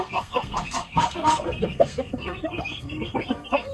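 Chickens clucking: a steady run of short clucks, several a second.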